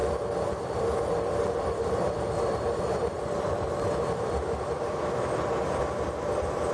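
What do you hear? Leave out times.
Cab noise of a DB Class 103 electric locomotive running at about 140 km/h: a steady rumble of wheels on track with a constant whine on top.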